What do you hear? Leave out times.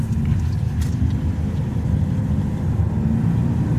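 A moving bus heard from inside: steady engine and road rumble.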